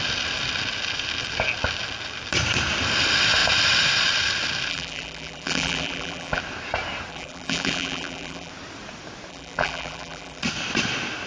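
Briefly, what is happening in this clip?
Aerial firework shells bursting: more than a dozen sharp bangs at irregular intervals, several coming in quick pairs.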